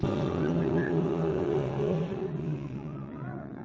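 A motor vehicle's engine running loud and steady close by, starting suddenly just after the start and fading away after about two and a half seconds.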